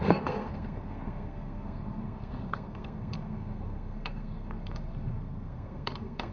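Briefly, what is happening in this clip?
Metal tools and parts clinking and tapping.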